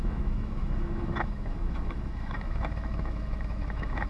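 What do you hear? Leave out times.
Motorcycle engine running at low speed, heard through a helmet camera with wind on the microphone. Several sharp clicks cut through it.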